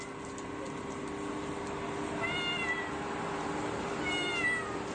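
Calico kitten meowing twice, short high-pitched calls that bend down in pitch at the end, about two and a half seconds in and again a little past four seconds, over a steady background hum.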